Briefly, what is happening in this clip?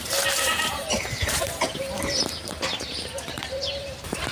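Hens clucking in short, repeated calls, with small birds chirping and a couple of sharp clicks.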